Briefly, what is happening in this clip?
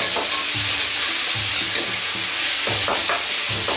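Rice stir-frying in a carbon-steel wok over a gas flame: a steady sizzle with a metal ladle scraping and clacking against the wok.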